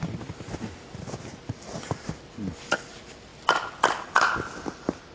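Pieces of split firewood knocked together: three sharp wooden clacks with a short ringing tone, about a third of a second apart, a little over three seconds in. Before them come soft knocks and rustles of the wood being handled.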